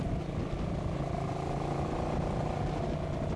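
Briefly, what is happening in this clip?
Motorcycle engine running while riding. Its pitch rises and falls slowly as the bike speeds up and slows down, over steady road and wind noise.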